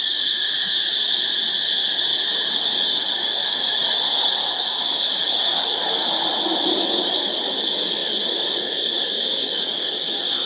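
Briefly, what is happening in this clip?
A steady, unbroken, high-pitched insect drone: a chorus of forest insects holding one strong even pitch with a fainter lower one beneath it.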